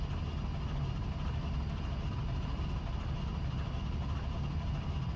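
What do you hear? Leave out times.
Steady flight-deck noise of an Airbus A320 on final approach: a continuous low rumble of airflow and engines with a couple of faint steady whining tones over it.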